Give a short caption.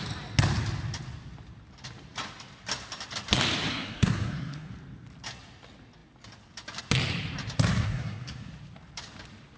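Volleyballs being hit and passed in a gymnasium.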